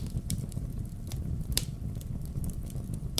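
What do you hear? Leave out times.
Wood log fire burning in a fireplace: irregular sharp crackles and pops over a steady low rumble of flames.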